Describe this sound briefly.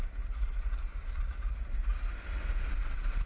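Skis hissing and scraping across snow on a downhill run.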